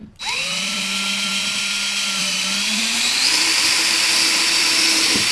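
DeWalt cordless drill running as it pre-drills a pilot hole through drywall into a wood stud. The motor whine starts about half a second in and steps up in pitch about halfway through as the drill speeds up.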